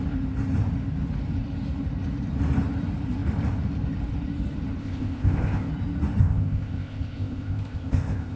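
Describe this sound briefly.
Amtrak Auto Train auto-rack cars rolling past: a steady low rumble of wheels on rail.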